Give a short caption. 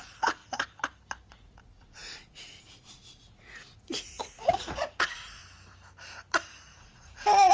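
Baby laughing in fits.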